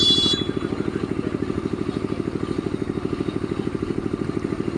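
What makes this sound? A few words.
referee whistle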